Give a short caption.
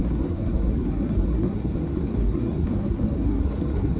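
Steady low rumble of a Boeing 737-700's CFM56-7B jet engines at low taxi thrust, heard inside the cabin from a window seat over the wing, with no spool-up.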